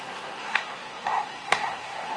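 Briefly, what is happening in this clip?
A utensil stirring macaroni in a skillet, scraping against the pan with irregular scrapes and a few sharp clicks.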